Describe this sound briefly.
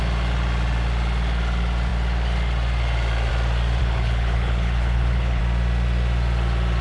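Yanmar compact diesel tractor with a rear PTO rototiller, its engine running steadily.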